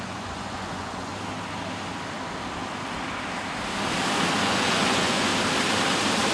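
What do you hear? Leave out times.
John Deere S790i combine harvester running with a steady engine hum.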